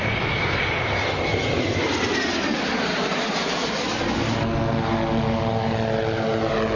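Aircraft engine noise as a plane flies past, its pitch slowly falling as it goes by. About 4.4 seconds in, the sound changes abruptly to the steady drone of small helicopters, with several held tones.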